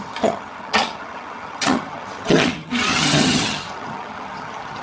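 Sharp knocks and clicks from handling tools and screws, then a cordless drill/driver whirring for about a second while driving a screw into the plywood panel.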